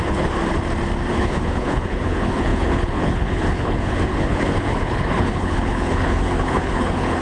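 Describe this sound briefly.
Racing kart engine heard onboard from a low-mounted camera, its pitch climbing along each straight and dropping back for the corners several times, under heavy wind and track rumble.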